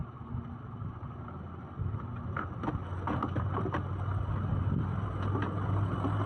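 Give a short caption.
Plastic wheels of a toy ride-on swing car rolling on a tile floor as it is pushed by hand: a low rolling rumble with a few clicks and knocks.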